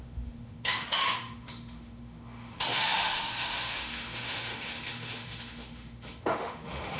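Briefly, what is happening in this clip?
Dried hominy kernels poured into the metal hopper of a hand-cranked grain mill, rattling.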